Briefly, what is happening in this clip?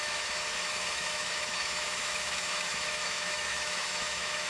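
Film projector running steadily: the even whir and fast, regular clatter of its film-advance mechanism.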